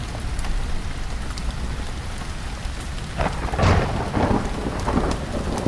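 Steady rain falling, with thunder rumbling in from about three and a half seconds in and growing louder near the end.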